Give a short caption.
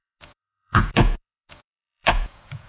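Small magnetic balls clicking sharply as they snap together, in quick groups of two or three clicks, about six groups in all.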